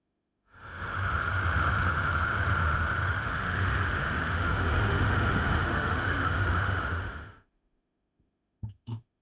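Steady rushing air noise of a wingsuit flight, fading in about half a second in and fading out a couple of seconds before the end, followed by two brief clicks.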